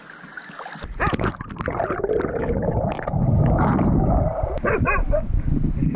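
Pool water churning and splashing right at the microphone as a Siberian husky paddles, building from about a second in and loudest around the middle. About five seconds in comes a brief high whine from a dog.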